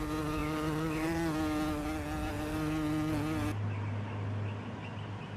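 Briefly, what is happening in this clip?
A flying insect buzzing steadily.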